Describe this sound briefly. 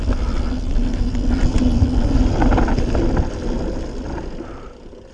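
Radon Swoop 170 mountain bike rolling down a dirt trail: tyre noise on the ground with knocks and rattles from the bike.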